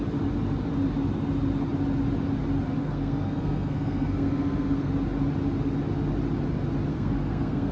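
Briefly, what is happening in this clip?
Bombardier Innovia ART 200 light-rail train standing at an underground station, its onboard equipment giving a steady hum: two low, constant drone tones over a rumble.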